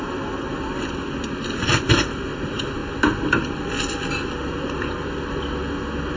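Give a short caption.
Steady background hiss and hum.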